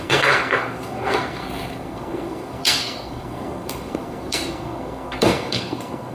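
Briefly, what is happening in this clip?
A folded glossy paper puzzle poster being unfolded and handled.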